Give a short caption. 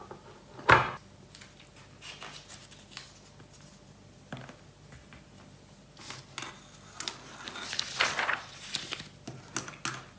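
Light handling noises: scattered taps and knocks.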